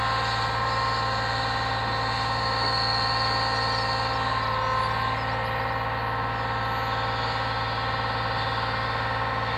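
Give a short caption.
Brick lorry's engine running steadily to power its loader crane's hydraulics while the crane lifts packs of bricks, with a steady whine over a low hum.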